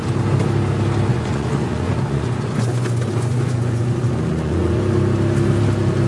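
Side-by-side UTV engine and drivetrain running steadily while driving, heard from inside the cab, with a brief knock about two and a half seconds in.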